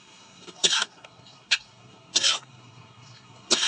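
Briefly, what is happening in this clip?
Metal spatula scraping and knocking against a metal wok while stirring sautéed cucumber slices, about six short scrapes at uneven intervals.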